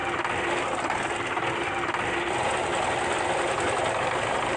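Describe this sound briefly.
Homemade toy tractor's small motor and plastic gear train running as it drives along.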